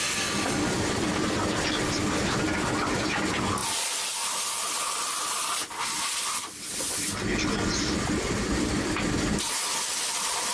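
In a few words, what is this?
power tool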